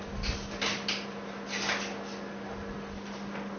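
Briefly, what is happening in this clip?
Hands handling a phone screen glass panel.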